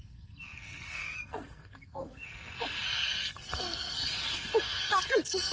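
Young birds of prey giving a series of short, high, falling calls. The calls come closer together and louder toward the end, over a steady high hiss.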